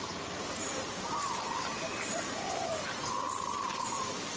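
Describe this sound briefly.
Outdoor birdsong.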